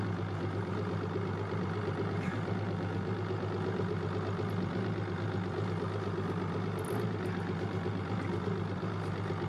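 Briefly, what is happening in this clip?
Boat engine idling steadily.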